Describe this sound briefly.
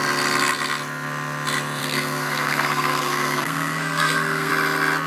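Ryobi 405 mm scroll saw running, its fine reciprocating blade cutting gear teeth into a wooden blank: a steady motor hum under the hiss of the cut.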